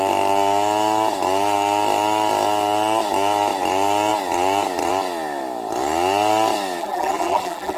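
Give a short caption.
Stihl MS 070 two-stroke chainsaw ripping lengthwise through a large albasia log, its engine speed sagging and picking up again over and over under the load of the cut.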